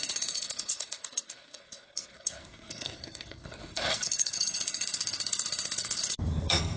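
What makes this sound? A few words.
jackhammer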